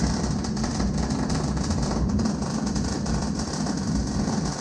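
Electric arc welding: a steady, dense crackling buzz from the welding arc over a low hum.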